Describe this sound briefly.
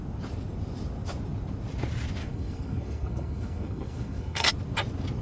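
Metal hardware being handled and fitted: scattered small clinks and clicks of washers, a bolt and a wrench on the bandsaw's steel vise-jaw table, over a low steady hum. The clicks come in a few short clusters.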